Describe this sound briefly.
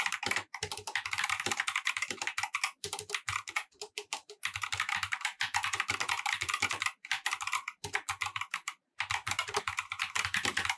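Fast, continuous typing on a Corsair K70 RGB TKL OPX mechanical gaming keyboard with optical-mechanical (OPX linear) switches.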